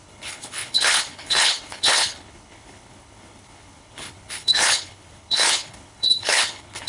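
Hairdressing scissors snipping through sections of wet hair: a run of short, crisp snips, a pause, then another run, each snip with a faint metallic ring.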